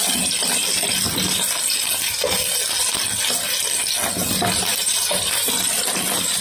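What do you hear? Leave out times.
Freshly added diced red onions frying in melted butter in a pan: a steady sizzling hiss with occasional small pops.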